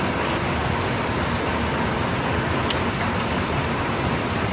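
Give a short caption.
Full-auto baby wet wipe production line running.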